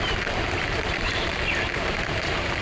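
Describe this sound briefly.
Fine nylon gill net crackling and rustling as fingers pick a small fish out of its meshes.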